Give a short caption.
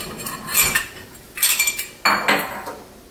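Dishes and kitchen utensils being handled on a counter.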